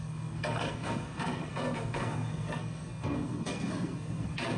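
Commercial kitchen clatter: a string of sharp metal clanks and knocks, about ten in five seconds, over the steady low hum of the extractor hood.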